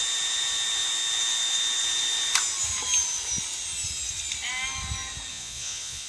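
Electric centrifugal juicer's motor running with a steady high whine. A click comes about two seconds in, after which the whine slowly winds down and fades.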